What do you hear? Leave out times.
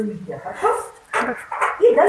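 Speech only.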